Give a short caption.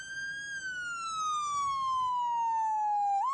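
Fire apparatus sirens wailing.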